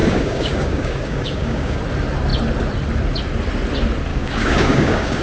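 Wind buffeting the microphone over a steady wash of sea water, swelling louder for about a second near the end. A few faint, short, high chirps come and go on top.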